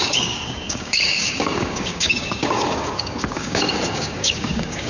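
Tennis rally on an indoor hard court: sharp racket strikes and ball bounces come one after another every half second to a second. Short high squeaks of court shoes are heard between them as the players move.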